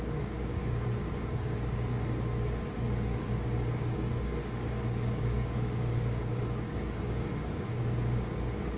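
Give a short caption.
Steady machinery hum of a running Volute ES201 dewatering screw press and its plant equipment: a constant low drone with a few steady higher tones over it and no changes.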